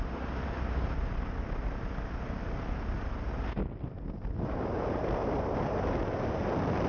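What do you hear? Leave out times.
Suzuki DR650SE's single-cylinder engine running under way through an FMF exhaust with a Powerbomb header, mixed with heavy wind noise on the microphone.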